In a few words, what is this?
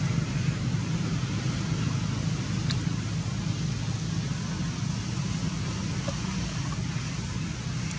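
background rumble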